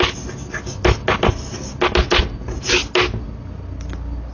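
Chalk writing on a chalkboard: a quick series of short scratches and taps as a word is written, stopping about three and a half seconds in.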